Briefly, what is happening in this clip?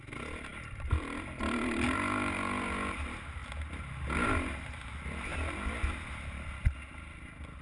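Motocross dirt bike engine heard from the rider's helmet, revving hard down the straights and dropping off the throttle into the corners several times, with wind and track rumble underneath.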